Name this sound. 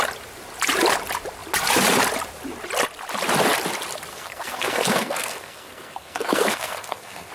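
water lapping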